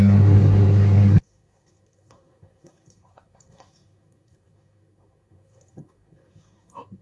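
Microwave oven running with a steady low hum, which cuts off abruptly about a second in. After that it is nearly quiet, with a few faint taps and clicks as cooked rice is stirred in a plastic tub.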